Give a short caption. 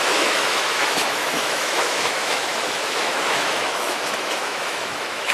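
Sea surf washing against the rocks of a breakwater in rough water: a steady, even hiss of breaking waves.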